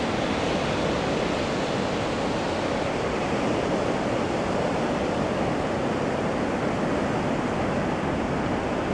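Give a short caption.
Ocean surf breaking and washing up the beach: a steady, unbroken rush of water noise.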